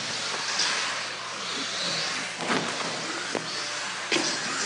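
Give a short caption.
Radio-controlled 4WD buggies racing on a carpet track, their motors and drivetrains whining as they pass.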